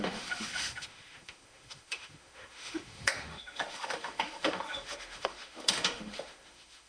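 Scattered small metallic clicks and clinks of a wire bow-tie pin and the mower-deck hitch hardware being worked loose by a gloved hand, with rustling of the glove between them; the sharpest clicks come a little past halfway and again near the end.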